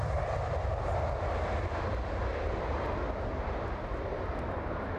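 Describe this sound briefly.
Ryanair Boeing 737-800's twin CFM56 jet engines at takeoff power as it rolls, lifts off and climbs away.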